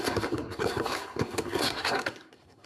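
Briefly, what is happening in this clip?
Paper pages and a cardboard journal cover being handled and shifted on a tabletop: rustling and sliding in three bursts after a quiet start.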